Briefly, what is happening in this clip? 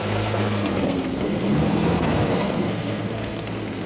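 Toyota Hilux's 2.8-litre four-cylinder diesel engine working off-road.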